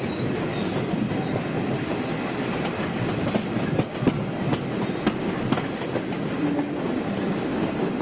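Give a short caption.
A passenger train running over pointwork and rail joints, heard from an open coach window: a steady rumble with the wheels clattering and clicking irregularly.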